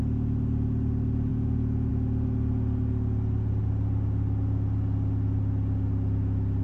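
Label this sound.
truck exhaust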